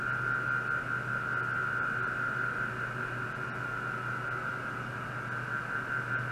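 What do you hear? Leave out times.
Ultrasonic probe running in a water-filled stainless steel bowl: a steady high-pitched whine over a hiss, with a low hum beneath.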